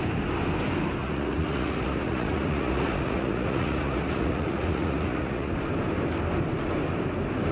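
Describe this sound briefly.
Steady running noise heard from inside an R160B subway car (Siemens propulsion) moving along the track: a dense rumble of wheels and car with an even hiss above it and no separate knocks or squeals.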